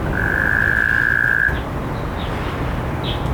Frogs calling, Sony ECM-MS907, Sony Hi-MD MZ-RH1